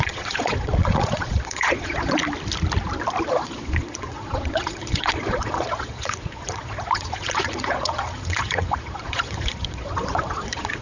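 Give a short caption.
Kayak being paddled.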